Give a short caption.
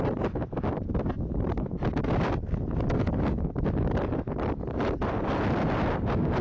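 Wind buffeting the microphone in loud, rough gusts.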